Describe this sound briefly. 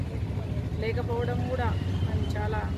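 A woman speaking in short phrases over a steady low rumble of outdoor background noise.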